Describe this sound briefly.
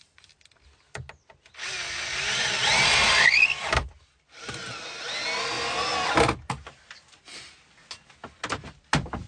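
Bosch cordless drill-driver driving screws into pine boards in three long runs, the motor whining up in pitch as the screws bite, with short knocks of wood being handled in between.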